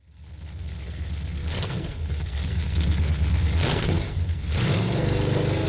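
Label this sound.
car engine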